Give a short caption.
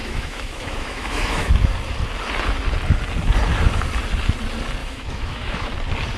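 Mountain bike descending dry, loose dirt singletrack: wind buffeting the camera microphone over the rumble and crunch of the tyres on the trail, with a few short rattles and clicks from the bike.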